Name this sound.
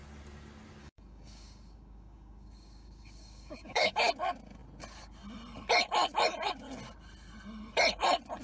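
dog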